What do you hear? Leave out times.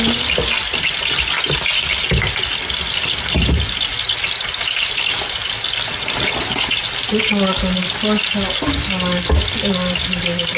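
Meat sizzling in a large skillet on the stovetop, a steady frying hiss throughout. Scattered sharp clicks and knocks come from a spatula scraping and tapping a stainless steel mixing bowl as batter is spooned out.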